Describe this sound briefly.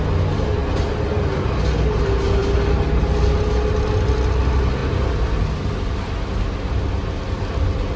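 City transit bus under way, heard from inside its passenger cabin: a steady engine drone and road rumble.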